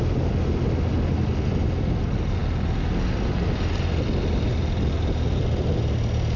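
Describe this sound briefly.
BMW R100 CS air-cooled flat-twin boxer engine running at a steady cruise under way, heard from the rider's seat, with a constant low drone and no change in revs.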